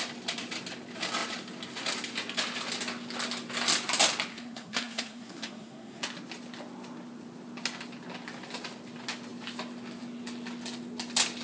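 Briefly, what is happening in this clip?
Wrapping paper crinkling and tearing in irregular bursts as a small gift is unwrapped by hand.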